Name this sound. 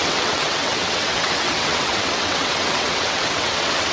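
stream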